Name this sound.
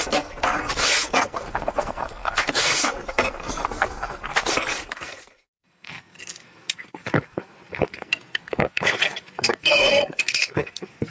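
eating sounds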